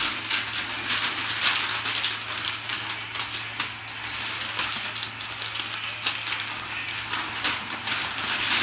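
Brown kraft packing paper rustling and crinkling as it is handled and pulled off a wrapped basketball, a continuous run of small crackles.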